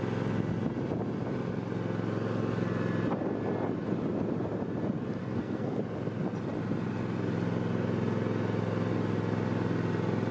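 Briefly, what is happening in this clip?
Husqvarna TS 248XD garden tractor's 23-horsepower engine running steadily as the tractor is driven.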